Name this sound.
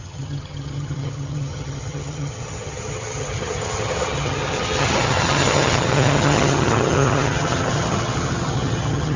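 truck engine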